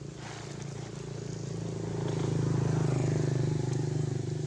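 A motor vehicle engine passing, a steady hum that grows louder to its peak about three seconds in and then fades.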